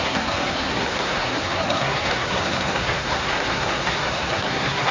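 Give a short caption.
Heavy rain falling on river water and the trees along its bank, a steady dense hiss with scattered drop taps.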